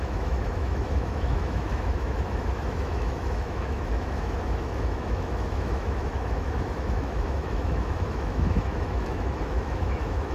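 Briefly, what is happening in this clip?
Alco C420 diesel-electric locomotive passing, a steady low engine sound mixed with wheel and rail noise.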